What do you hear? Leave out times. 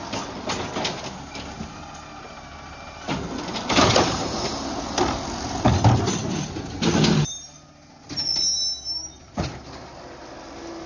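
Automated side-loader garbage truck collecting carts.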